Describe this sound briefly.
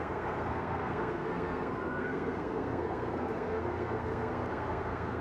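Military rotorcraft running: a steady drone of rotors and turbine engines with a low hum.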